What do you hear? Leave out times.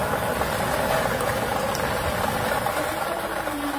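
Air-mix lottery ball machine running: the blower's air rush with plastic lottery balls rattling and clattering against the clear acrylic drum as they are mixed.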